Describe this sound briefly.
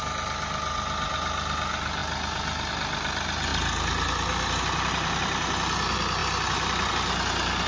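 Farmtrac 60 tractor's diesel engine running steadily under load while pulling a PTO-driven rotary seeder that tills and sows the field.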